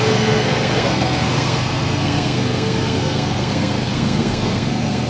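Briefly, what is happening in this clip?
Lawn mower engine running at a steady speed while it cuts grass.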